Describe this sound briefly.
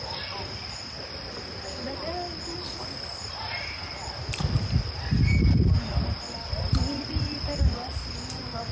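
Steady high-pitched trill of insects, likely crickets, in a quiet lakeside background.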